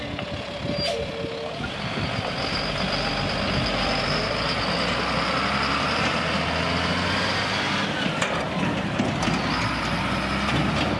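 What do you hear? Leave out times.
A Ford F650 dump truck's Caterpillar 3126 six-cylinder turbo diesel running.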